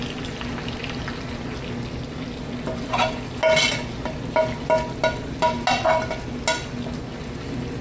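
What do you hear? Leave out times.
Metal spatula scraping and tapping against a skillet with short ringing clinks as butter sauce is scraped out over fish, which sizzles softly in a pan on low heat.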